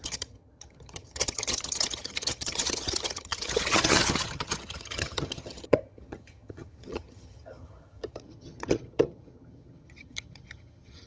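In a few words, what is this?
plastic wrapping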